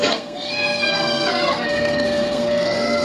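A person's long, high-pitched wordless yell about half a second in, held and then dropping in pitch as it ends, followed by a shorter, fainter one near the end. A steady high hum runs underneath throughout.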